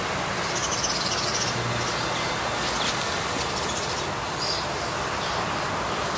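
Steady background hiss with a few faint, high chirps now and then, like insects.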